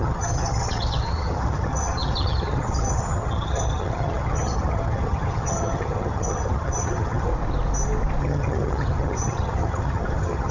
Plymouth, UK - On footbridge, Kinterbury Creek
7 December